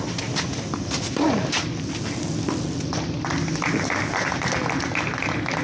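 Tennis rally on a clay court: sharp pops of rackets striking the ball about every second and a bit, the loudest about a second in, followed by a quicker run of lighter ticks in the second half.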